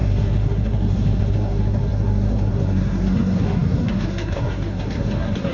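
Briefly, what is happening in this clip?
Kubota V2003 four-cylinder diesel in a New Holland L213 skid steer starting up.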